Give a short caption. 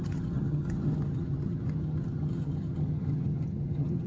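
Cabin noise inside a Boeing 777-200 climbing after takeoff: the jet engines and rushing air make a steady, low-pitched noise with no change in loudness.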